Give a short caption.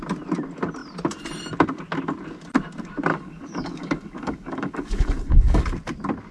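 Parrots' feet and beaks tapping and scratching on a caravan's roof and solar panel: a dense, irregular patter of clicks that sounds like rain on the roof.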